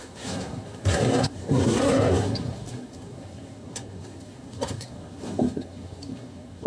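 Crackling buzz and sharp pops as wire ends are touched together to hook up a DIY transistor booster amplifier and loudspeaker for a first test: a loud crackling burst about one and a half seconds in, then several short pops near the end.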